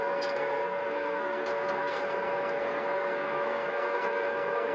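Clay-brick extruder with mixer, driven by a 380-volt electric motor, running steadily with a constant whine, pushing out a clay column. A few light knocks and scrapes come from soil being shovelled in.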